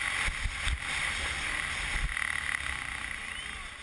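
Motocross bike running flat out, heard from an onboard camera, with wind rushing over the microphone and low bumps from the rough track. The noise eases off gradually toward the end.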